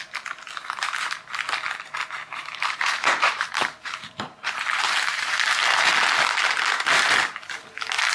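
Thin plastic postal bag crinkling and rustling as it is cut open and handled, with scattered sharp crackles. The crinkling grows denser and louder for a couple of seconds in the second half.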